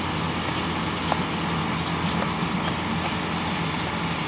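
An engine running steadily at a constant speed, with a faint tick or two over it.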